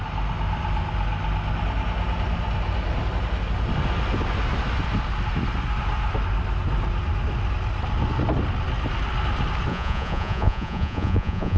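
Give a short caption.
Pickup truck towing a boat on its trailer up a launch ramp.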